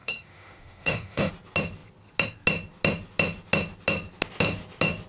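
Hammer blows on a metal tube used as a driver, seating a new outer wheel-bearing race into a 1996 Dodge Ram 1500 front hub; each blow rings metallic. One lone blow comes first, then a steady run of about three blows a second, with the race going down but not yet fully seated.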